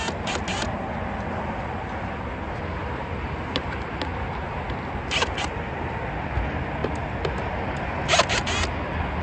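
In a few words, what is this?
cordless drill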